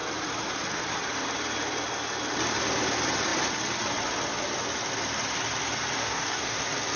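Maserati Ghibli's Ferrari-built 3.0-litre twin-turbo V6 idling steadily, heard from the open engine bay. A brief louder rush of noise comes about two and a half seconds in.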